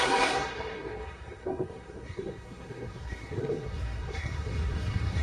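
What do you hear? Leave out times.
Canadian Pacific freight train's diesel locomotives sounding their air horn.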